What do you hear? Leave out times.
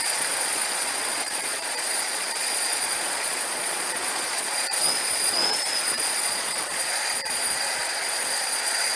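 Bare vacuum cleaner motor, out of its housing, switched on.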